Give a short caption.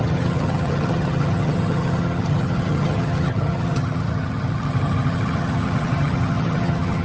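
Sonalika DI 47 RX Sikander 4WD tractor's diesel engine running steadily under load, driving a 6-foot rotavator through its PTO shaft, with the clatter of the rotavator tilling dry, cloddy soil.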